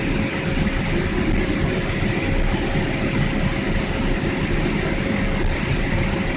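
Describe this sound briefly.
Steady roar of an airliner's engines and rushing air, heard inside the passenger cabin during the descent to land. A constant mid-pitched hum runs through the roar.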